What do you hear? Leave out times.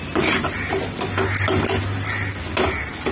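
Metal spoon knocking and scraping against a frying pan while stirring a thick mix of cooked red amaranth greens and peanuts.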